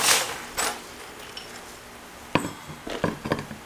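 A mower wheel being slid onto its hub with a brief scrape. Then a run of sharp metal clinks and knocks as the lug nuts are handled, the loudest about two and a half seconds in.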